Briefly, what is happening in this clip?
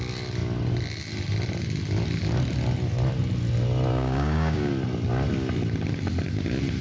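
Dirt bike engines running and revving while the bikes climb through a muddy ditch, the pitch rising and falling as the throttle is worked.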